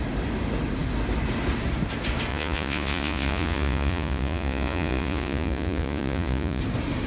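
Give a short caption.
Canadian Pacific double-stack intermodal freight train rolling past: a steady rumble of wheels on rail with a clickety-clack of wheels clicking over the track.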